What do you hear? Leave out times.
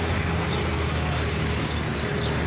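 A steady low mechanical hum, with faint short high chirps now and then.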